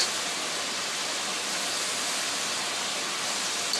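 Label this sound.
deep frying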